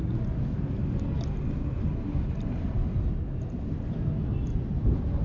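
City street ambience: a steady low rumble of traffic, with faint scattered clicks and knocks.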